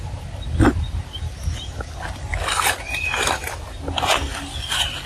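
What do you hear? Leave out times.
Irregular crackling snaps and rustles of dry leaves and twigs.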